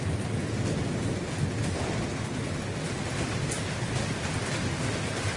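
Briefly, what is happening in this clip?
Steady rain falling.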